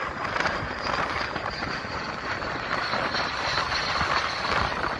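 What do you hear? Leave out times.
Jet airliner engines passing overhead: a steady rush of engine noise with a faint high whine that slides slightly lower in pitch.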